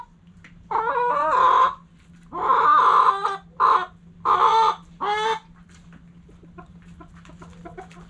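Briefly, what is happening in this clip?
Backyard chickens calling.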